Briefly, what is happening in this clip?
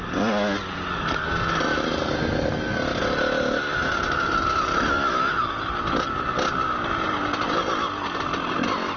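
Honda CR125's two-stroke single-cylinder engine revving up and down as the motocross bike is ridden, heard from a helmet camera.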